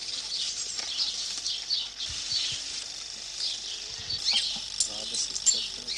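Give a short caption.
Small birds chirping, many short high calls in quick succession, outdoors among trees.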